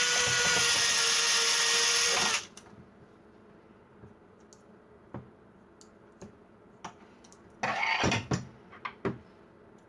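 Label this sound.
electric screwdriver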